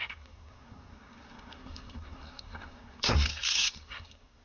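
A shotgun fired once at a flying dove about two and a half seconds in, followed moments later by a second, higher-sounding burst of noise. Light rustling and clicks come before the shot.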